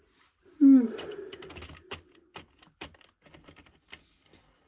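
Model railway goods wagons rolling slowly along the track, their wheels giving a run of light, irregular clicks. About a second in there is a short low vocal 'mm' with a falling pitch.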